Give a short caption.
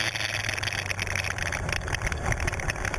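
Kymco 250 sport quad's engine running steadily at low speed along a rough grass track.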